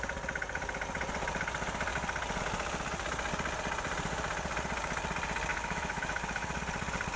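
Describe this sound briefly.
Tractor engine running steadily with a fast, even pulse, driving a belt-driven agricultural sprayer pump.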